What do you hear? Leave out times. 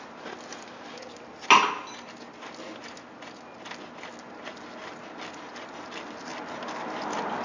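Hand tools on an engine: a ratchet and socket working a belt-tensioner bolt loose, giving irregular metallic clicks and clinks.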